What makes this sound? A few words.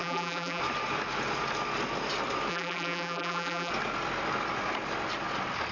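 bulldozer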